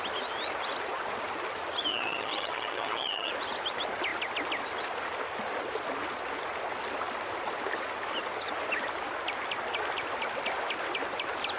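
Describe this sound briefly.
Steady rush of running water with small birds chirping over it.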